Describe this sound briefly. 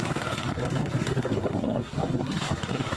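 Motorcycle engine running at a steady road speed, heard from on the moving bike, its rapid firing pulses continuous.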